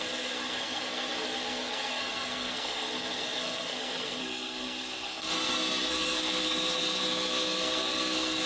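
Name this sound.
belt grinder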